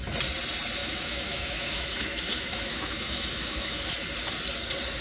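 Faucet water running steadily into a stainless steel sink and splashing over a paper towel held under the stream. A single sharp knock comes right at the start.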